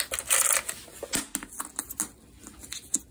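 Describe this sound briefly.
Household handling sounds: a click.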